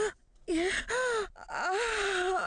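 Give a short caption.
A woman moaning, gasping and sighing in a sexual way: a string of breathy calls that glide up and down in pitch.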